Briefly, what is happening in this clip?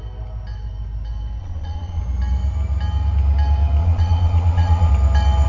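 CSX diesel freight locomotive sounding its horn in a long blast, a short one and another long one, several notes at once.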